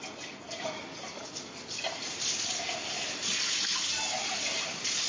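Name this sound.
water tap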